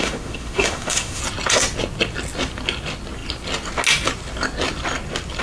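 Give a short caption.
A person chewing carne asada tacos on corn tortillas topped with onion and cilantro, close to the microphone: a run of irregular small clicks and crunches.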